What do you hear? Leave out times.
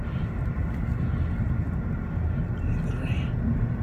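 Steady low outdoor rumble, like wind on the microphone and distant traffic.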